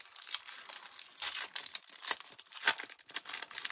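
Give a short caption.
The foil wrapper of a trading-card pack being torn open and crinkled by hand: a dense run of crackling.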